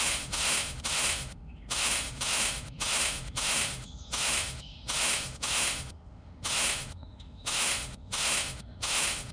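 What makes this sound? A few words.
hoe in sand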